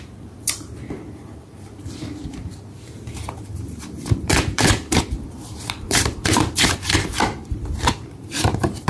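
Tarot cards being handled and shuffled: one light tap about half a second in, then from about halfway a run of quick, irregular, crisp card strokes.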